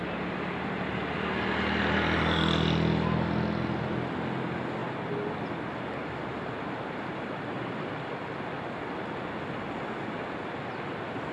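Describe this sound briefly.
A motor vehicle passes close by.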